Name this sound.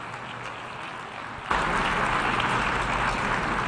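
applause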